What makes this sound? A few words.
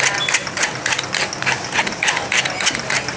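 salt mill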